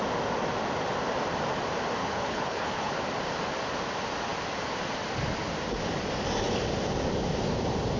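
Ocean surf: waves breaking offshore and foamy water washing up and back over the wet sand, a steady rushing noise. It swells a little louder about five and a half seconds in, with a short low thump.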